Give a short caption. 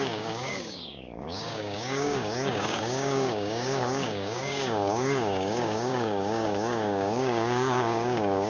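ECHO two-stroke string trimmer running at high throttle, its engine speed wavering as the line cuts thick grass.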